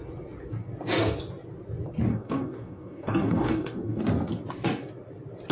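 Plastic water bottle being handled, with a run of crinkles and clicks and one sharp click. Near the end, a sudden steady rush starts, the sound of water beginning to pour.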